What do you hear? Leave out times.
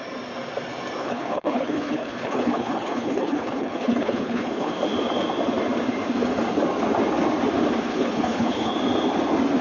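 ÖBB Railjet electric passenger train rolling past on a curved line, its wheels clattering over the rails with several short, high-pitched squeals.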